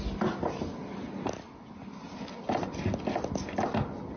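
Large kitchen knife cutting scores into a raw goat leg, the blade knocking against the tray beneath in a series of short, irregular knocks that come more often in the second half.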